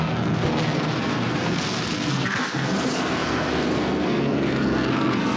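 Propeller aircraft engines droning as warplanes fly low overhead, a dense, loud rushing noise with a brief dip about two and a half seconds in.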